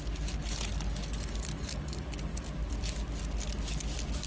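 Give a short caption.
Two rabbits chewing leafy greens: a run of quick, irregular crunching clicks over a steady low hum.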